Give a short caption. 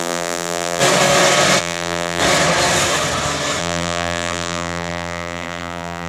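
A pack of two-stroke Rotax Max racing karts going past at speed, many engines revving at overlapping pitches that rise and fall. The sound builds, fades.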